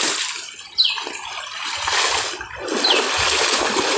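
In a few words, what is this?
water splashing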